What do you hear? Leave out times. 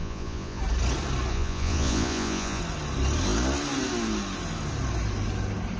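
Honda Unicorn 160's 162.7 cc single-cylinder fuel-injected engine running through its stock exhaust: it idles steadily.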